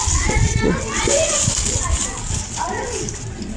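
Children's voices and chatter in the background, with no close voice.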